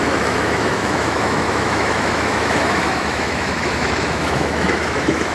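Steady wash of small waves at a sandy beach shore, an even, unbroken noise.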